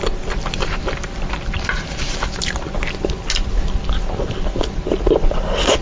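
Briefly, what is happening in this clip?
Close-miked biting and chewing of soy-braised chicken (jjimdak), heard as a run of irregular short mouth clicks.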